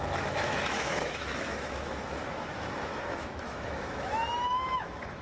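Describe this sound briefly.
Skateboard wheels rolling on concrete amid steady street traffic noise.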